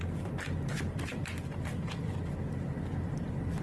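Tarot cards being handled and shuffled: a run of crisp card flicks and snaps in the first second and a half, then only a few, over a steady low hum.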